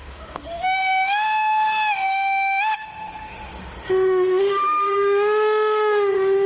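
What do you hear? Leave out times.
Steam locomotive whistle: two long blasts.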